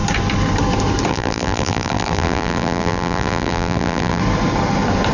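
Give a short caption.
Light clicks and taps of a wooden stick against a small jar and the small model wheels inside it.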